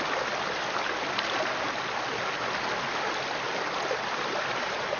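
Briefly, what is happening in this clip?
Fast-flowing stream water rushing over rocks, a steady, even hiss, heard through a camera submerged in the pool.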